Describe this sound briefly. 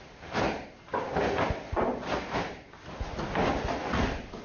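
A taekwondo dobok snaps sharply with each punch and kick of a poomsae form, together with bare feet landing on the mat. There are about a dozen snaps in quick, irregular groups.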